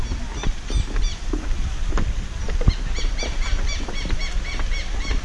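Footsteps knocking on the planks of a wooden boardwalk over a low rumble of wind on the microphone. From about halfway through, a bird chirps in a quick, regular series, about three or four calls a second.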